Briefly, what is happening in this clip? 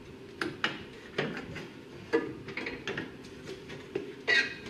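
A plastic radiator support cover being handled and fitted over the radiator of a Toyota Camry.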